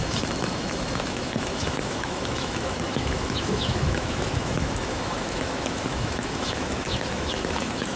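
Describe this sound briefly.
Heavy rain falling, with a steady hiss and many drops pattering and dripping on nearby surfaces.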